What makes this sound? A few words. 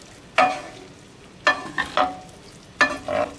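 wooden spoon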